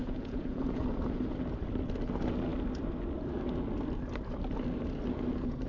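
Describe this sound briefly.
Mountain bike being ridden along a dirt trail: a steady rush of wind and tyre noise with a few scattered clicks and rattles from the bike over bumps.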